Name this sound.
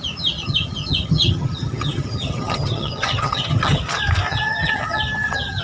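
birds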